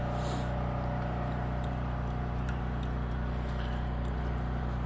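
An engine running steadily at a constant low pitch, with a few faint light clicks over it.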